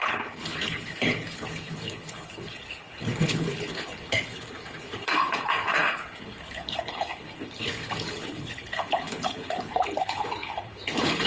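Tap water running and splashing into a stainless steel sink while dishes are rinsed by hand, with a bowl, a glass and spoons clinking against each other and the steel.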